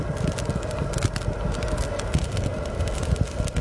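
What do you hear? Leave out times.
Spicy ramen broth boiling in a pot over a fire: steady crackling with many small pops over a low rumble, as chopsticks stir blocks of instant noodles.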